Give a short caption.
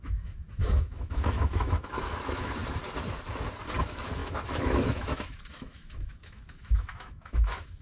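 Rustling and handling noises of cardboard boxes and loose items being moved and sorted by hand, with scattered knocks.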